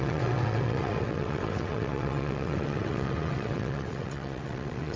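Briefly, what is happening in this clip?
Mercedes-Benz Citaro bus heard from inside while under way.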